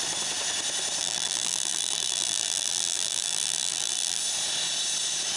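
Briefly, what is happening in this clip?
Two helicopters' turbines and rotors running together: a Eurocopter EC 135 turning on the pad close by and a Bell UH-1D coming in to land. The sound is loud and steady, with a high turbine whine over the rotor noise.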